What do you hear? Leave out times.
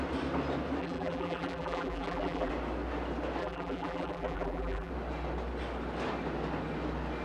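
Skunk Train passenger train rolling through a tunnel, heard from an open car: a steady rumble with the clatter of wheels on the rails.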